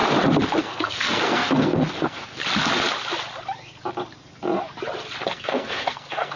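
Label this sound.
water splashing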